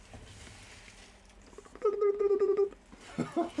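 A person's short, high-pitched vocal sound, held on one pitch with a rapid flutter, lasting just under a second about halfway through. The rest is quiet room tone.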